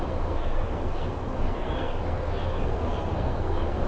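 Outdoor ambience: small birds chirping over and over, several short chirps a second, over a steady low rumble.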